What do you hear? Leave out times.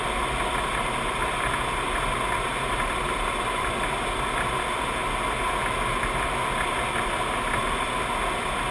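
Steady cockpit noise of a C-5 Galaxy in level cruise flight: a constant rush of airflow and engine hum with a faint steady whine, unchanging throughout.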